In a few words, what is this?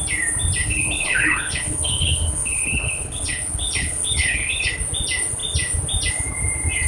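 birds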